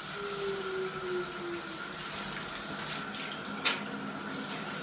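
Handheld shower head spraying a steady stream of water onto a cat's coat, with a faint falling tone in the first two seconds and a sharp knock about four seconds in.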